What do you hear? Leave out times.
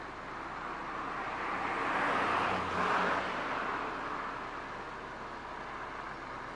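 A motor vehicle passing by.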